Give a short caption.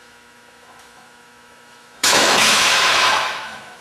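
Barbell loaded with 45 lb plates knocking against the bench rack during a set of bench presses: a run of sharp metallic clanks with brief ringing.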